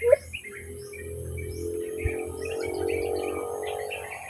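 Small birds chirping and twittering at a high pitch throughout, with two short low calls right at the start. Beneath them, a steady low drone swells from about a second in and fades out near the end.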